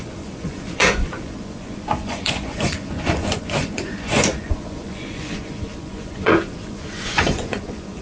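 Clicks and knocks of a power lead being handled and pushed into the socket of a PC power supply, with two louder knocks, about half a second in and just past halfway.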